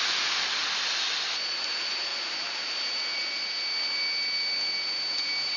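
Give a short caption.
Steady outdoor hiss, like rain or wind on the microphone.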